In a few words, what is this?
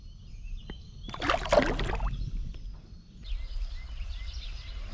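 water splash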